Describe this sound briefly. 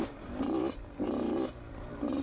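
Dirt bike engine revving in short on-off bursts as the throttle is opened and closed.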